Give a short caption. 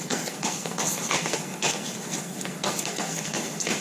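Tarot cards being shuffled by hand.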